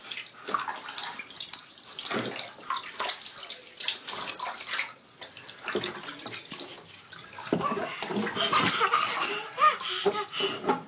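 Bath water splashing and sloshing irregularly in a baby bathtub as an infant is washed with a washcloth.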